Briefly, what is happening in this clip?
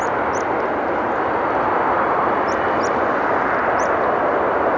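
The four CFM56 turbofan engines of a Douglas DC-8 run at takeoff power through the takeoff roll and liftoff.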